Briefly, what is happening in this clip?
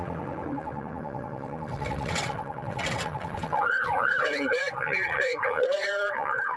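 Police car siren in a rapid warble, heard from inside the pursuing patrol car.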